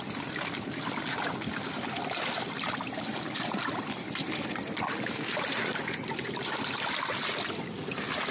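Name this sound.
water splashing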